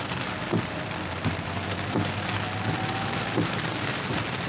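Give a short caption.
Heavy rain pattering on a car's windshield and roof, heard from inside the cabin.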